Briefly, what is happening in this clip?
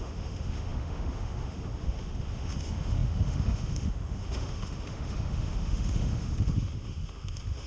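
Mountain bike descending a dirt and gravel trail, with wind rushing over the action camera's microphone, the tyres running over the loose surface and the bike rattling, the noise swelling and easing in surges.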